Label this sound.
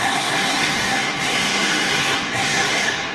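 machine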